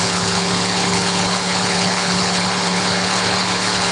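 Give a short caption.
Pickup truck engine held at high revs as the tyres spin and churn through deep mud.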